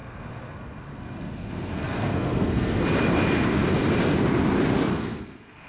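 Jet airliner on landing approach passing close by: engine noise builds to a loud peak with a thin high whine, then cuts off suddenly near the end.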